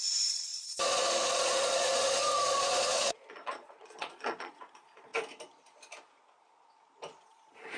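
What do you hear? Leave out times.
Record Power bandsaw running and cutting an oak spoon blank: a steady high blade hiss that swells and eases as the wood is fed.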